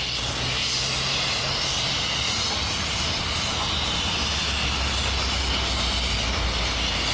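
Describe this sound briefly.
Two steam locomotives, 5910 and Bronzewing, hauling a train across a road overbridge, making a steady roar of exhaust and running gear, mixed with passing road traffic.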